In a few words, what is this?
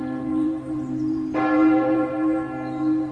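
bell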